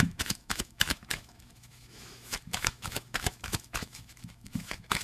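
Tarot cards being shuffled by hand close to the microphone: quick runs of sharp card flicks and slaps, with a short pause about one and a half seconds in.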